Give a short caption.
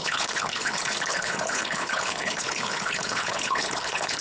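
Pet water fountain running: a steady trickle of flowing water with many small drips and splashes.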